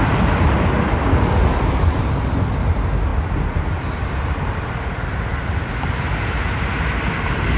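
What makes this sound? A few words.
wind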